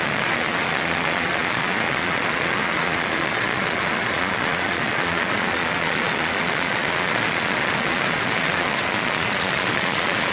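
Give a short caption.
Heavy rain: a steady, even rush of noise with no let-up.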